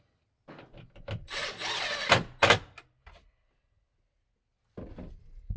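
Cordless drill driving a screw into a timber bed frame for about two seconds, ending in a couple of sharp clicks. This is followed near the end by low knocks and the handling of tools on wood.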